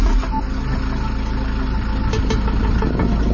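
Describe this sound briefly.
Car engine running, heard right at its exhaust pipe.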